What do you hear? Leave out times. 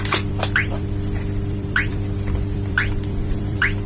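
Fingertip taps on the touchscreen of a bus automatic announcer unit.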